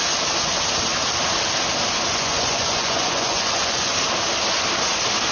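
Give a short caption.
Water gushing steadily from the open end of a rooftop water tower's drain pipe and splashing onto the flooded gravel roof as the tank drains.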